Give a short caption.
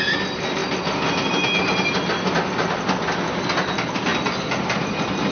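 A long train rolling past on the rails, with a steady rumble of wheels on track and many brief high-pitched wheel squeals coming and going.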